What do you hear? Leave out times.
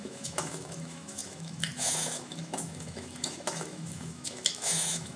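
Fingers scooping and squeezing wet, watery rice in a steel plate: soft squelches and drips with scattered light clicks of fingers on the metal, along with quiet chewing. The sounds are faint.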